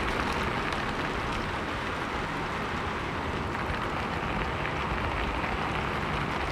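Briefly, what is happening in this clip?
Soft, steady patter of rain, faint and even, with many small drop ticks and slight swells.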